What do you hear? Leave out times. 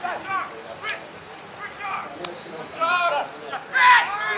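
Raised voices calling and shouting out in short bursts across an open football ground, with a few short sharp knocks in between.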